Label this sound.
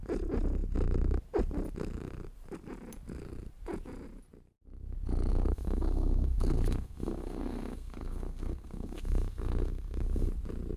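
cat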